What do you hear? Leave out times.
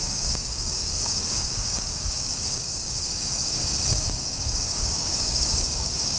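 Cicadas buzzing in a steady, high-pitched chorus, with a low, uneven rumble underneath.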